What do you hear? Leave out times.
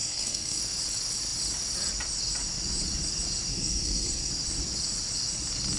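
Night insects, crickets or the like, chirring in a steady high drone.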